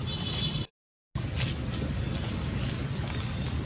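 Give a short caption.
Steady outdoor background noise: wind on the microphone over a low, even hum, with a few faint clicks.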